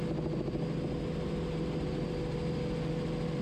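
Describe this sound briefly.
Robinson R44 helicopter in cruise flight: its six-cylinder Lycoming piston engine and rotors make a loud, steady drone with a constant hum and a faint high whine, unchanging throughout.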